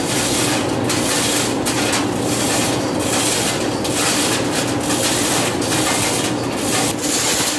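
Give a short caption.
Manual chain hoist being hand-pulled, its load chain rattling and clicking through the block in rapid, irregular clicks, over a steady low machinery hum.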